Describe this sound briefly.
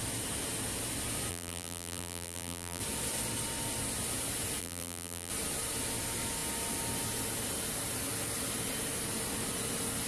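Steady mechanical drone of a running PP meltblown fabric production line, an even rushing noise with a few faint steady hum tones underneath.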